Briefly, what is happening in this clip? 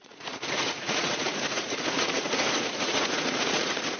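Butter and fries sizzling in a frying pan.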